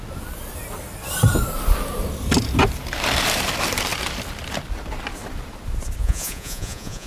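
Opel hatchback tailgate opened and a metal tripod pulled out of the boot: a brief squeak about a second in, knocks and clicks of the tripod legs, rustling of bags and boxes in the boot, and a sharp knock near the end.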